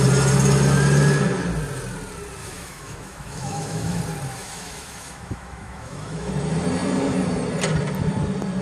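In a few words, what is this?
forklift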